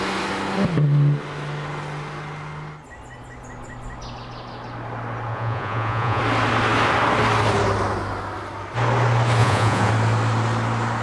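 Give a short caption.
Porsche 911 GT3's four-litre naturally aspirated flat-six accelerating hard.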